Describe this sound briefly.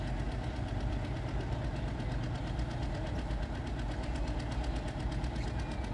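Tractor diesel engine idling steadily, a low even rumble that holds without revving throughout.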